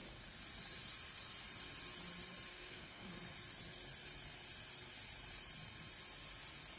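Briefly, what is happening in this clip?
Large-format automatic sewing machine running as it stitches leather, a steady high-pitched whine.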